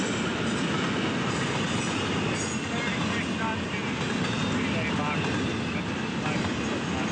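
Double-stack intermodal freight cars rolling past close by: a loud, steady noise of steel wheels running on the rails.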